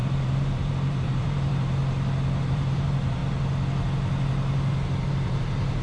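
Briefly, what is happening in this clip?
Heavily loaded diesel semi truck, grossing about 80,000 pounds, heard from inside the cab: a constant low engine drone over road noise as the engine pulls hard to bring the truck up to highway speed.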